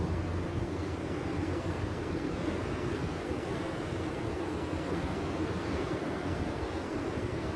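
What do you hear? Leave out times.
Surf washing onto a sandy beach, a steady rush of breaking waves mixed with wind buffeting the microphone.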